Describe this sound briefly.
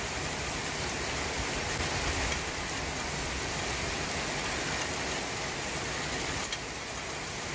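Steady rain falling, a dense even hiss with a low rumble underneath.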